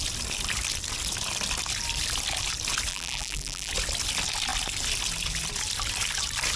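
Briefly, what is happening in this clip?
A stream of running water splashes over hands and squid pieces into a plastic tray of water as the squid is rinsed by hand.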